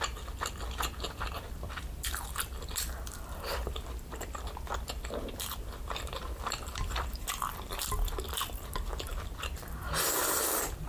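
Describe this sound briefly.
Close-miked eating sounds: wet chewing and smacking throughout.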